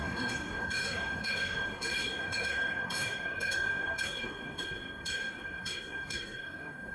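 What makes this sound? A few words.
train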